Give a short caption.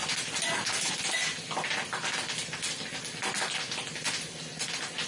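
Steel ladle clinking and scraping against a steel frying pan while stirring a tempering on a gas burner, with a faint sizzle of frying. Short metallic clicks come throughout, and the loudest clatter.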